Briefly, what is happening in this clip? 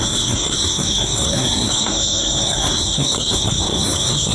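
Steady high trilling of insects.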